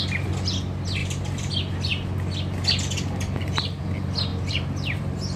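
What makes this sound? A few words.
bird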